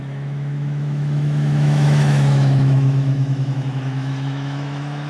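Motorcycle riding past at a steady speed, its engine holding one even note that grows louder as it approaches, peaks about two seconds in, then fades as it rides away.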